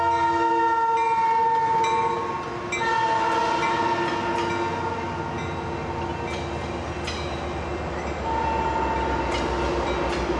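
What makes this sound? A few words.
train horn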